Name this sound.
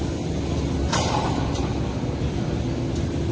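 light rail train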